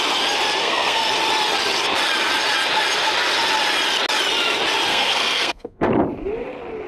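Jobsite table saw ripping a sheet of 7/16-inch OSB, its blade running steadily through the board before the sound stops abruptly. Then comes a single loud knock.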